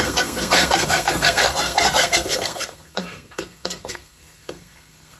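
A metal spoon scraping and stirring thick masala paste around the bottom of a metal karahi in quick strokes, stopping about two and a half seconds in; a few light taps follow, then it falls nearly quiet.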